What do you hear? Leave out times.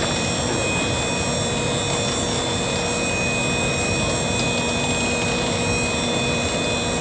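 Steady electric hum of a canal bridge's drive machinery running as the bridge is opened, holding several fixed tones.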